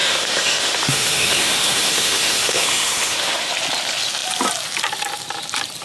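Mixed-vegetable curry in milk gravy cooking in a kadai with a steady hiss. From about three and a half seconds in come sharp metal clinks and scrapes, and the food drops, as the kadai is tipped and the curry is emptied into a stainless-steel bowl.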